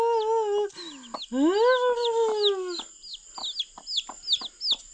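Mother hen giving two long, drawn-out calls, each rising then slowly falling, alarmed at her chicks being picked up; her chicks peep over them the whole time with short, high, falling peeps.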